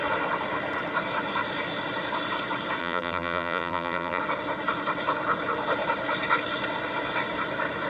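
Steady rushing noise played back through a laptop's small speaker, with no clear voice or distinct event in it.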